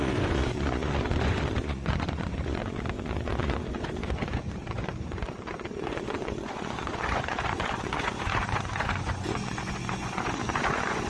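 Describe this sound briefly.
Small dirt bike engine running during a ride over a dirt track.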